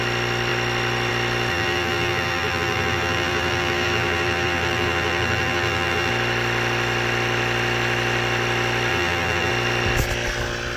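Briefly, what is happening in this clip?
Ryobi One+ cordless inflator's battery-powered compressor running steadily, pumping air into a boat speedometer's pitot line to blow out a blockage while the pressure builds.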